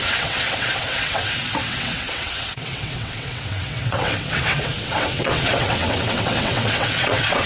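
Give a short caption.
Onion-and-spice masala sizzling in mustard oil in a metal kadhai over a high gas flame, being fried down with a splash of water. A spatula scrapes and knocks against the pan again and again as it is stirred.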